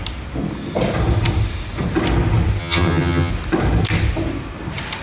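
Small metal clicks and clinks from hand-tightening fasteners on the steel mounting bracket under a barber chair seat, coming irregularly about once a second with a sharper click just after three and a half seconds in, over a low handling rumble.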